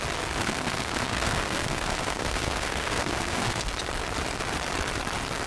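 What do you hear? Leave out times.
Heavy rain falling steadily on a tarp shelter and the wet grass and trees around it.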